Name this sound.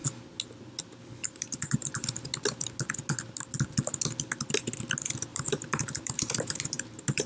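computer keyboard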